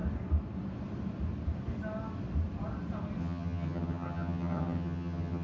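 Automated people mover train running along its guideway, heard from inside the car: a steady low rumble with occasional low thumps.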